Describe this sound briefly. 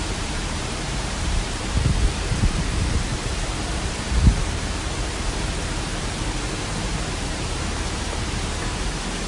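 Heavy downpour of rain: a dense, steady hiss.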